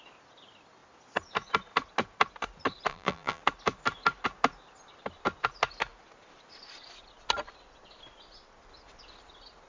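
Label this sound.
knocking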